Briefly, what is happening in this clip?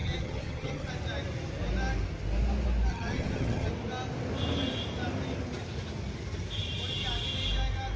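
Royal Enfield motorcycles idling together in a large group, a steady low engine rumble mixed with street traffic.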